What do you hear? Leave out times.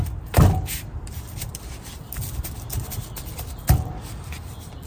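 Several knocks and thuds over a light, irregular crackling.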